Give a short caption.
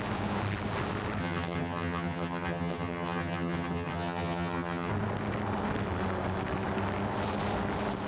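Motor and propeller of a radio-controlled model aircraft running steadily in flight, heard from on board with wind rushing over the microphone.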